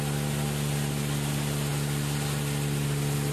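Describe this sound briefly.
Small motorboat's engine running at a steady cruising speed, an even drone with no change in pitch, over the rush of water along the hull.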